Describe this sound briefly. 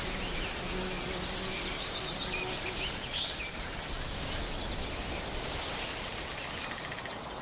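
Woodland ambience of birds and insects.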